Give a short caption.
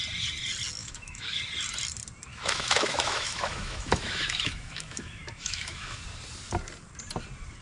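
Knocks and splashing around a fishing kayak, over a steady low rumble.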